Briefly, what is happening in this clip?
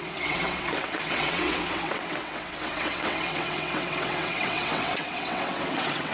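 Pickup truck engine revving in repeated surges as the truck crawls up over a rock ledge, with crunching and knocking of tires and underbody on rock.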